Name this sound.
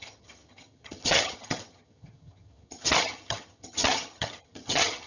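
punching bag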